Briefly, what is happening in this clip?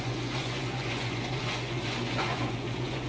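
Beef tapa sizzling steadily in its own rendered fat in a nonstick wok while it is stirred with a silicone spoon, being fried down until dry. A steady low hum runs underneath.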